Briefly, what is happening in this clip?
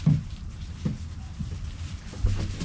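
Alaskan Klee Kai puppies at play.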